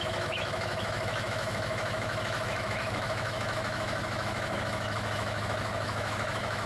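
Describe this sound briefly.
A steady mechanical hum runs throughout.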